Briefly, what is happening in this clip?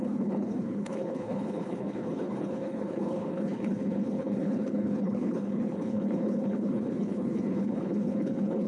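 Steady cabin noise of a jet airliner descending to land.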